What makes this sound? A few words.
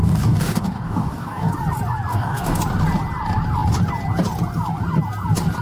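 police siren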